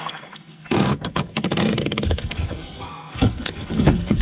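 Landing net lifted out of the water beside a kayak: a rough splashing, draining noise for a couple of seconds, then a few sharp knocks and scrapes as the net is handled, the loudest about four seconds in.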